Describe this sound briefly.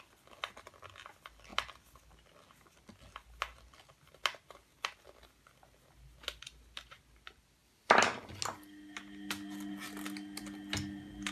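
A screwdriver turning a screw out of a vacuum cleaner's plastic base, with scattered small clicks and plastic rattles as parts are handled.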